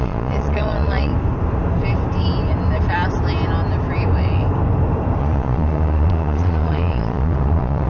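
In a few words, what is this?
car interior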